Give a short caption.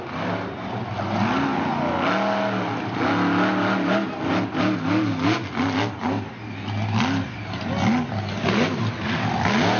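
Monster truck engine revving up and down over and over during its freestyle run.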